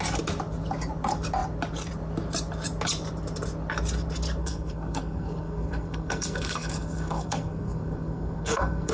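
Light, scattered scrapes and taps of a utensil scraping sticky molasses out of a measuring cup over a metal mixing bowl, with a faint steady hum underneath.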